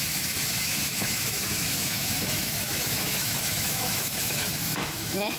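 Sliced meat and onions sizzling in hot oil in a frying pan, a steady loud hiss, as a wooden spatula stirs them.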